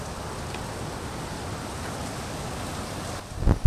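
Steady rushing noise of a river in flood. Two low thumps near the end.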